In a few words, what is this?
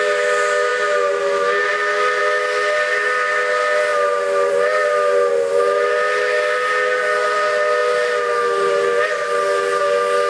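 steam whistle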